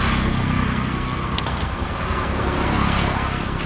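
Steady low rumble of a running motor vehicle, with a hiss over it.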